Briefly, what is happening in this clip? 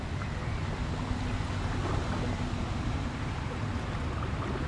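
Small waves lapping against a rocky shore.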